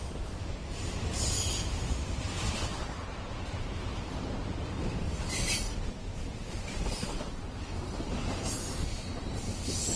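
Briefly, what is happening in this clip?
BNSF double-stack container train passing close at speed: a loud, steady rumble of wheels on the rails.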